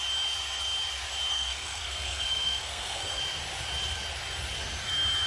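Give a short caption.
Stihl MS880 two-stroke chainsaw blipped up to high revs in short bursts, falling back to idle between them.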